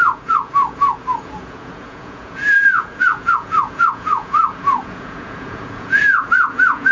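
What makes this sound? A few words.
bird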